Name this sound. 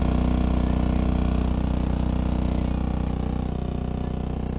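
subwoofer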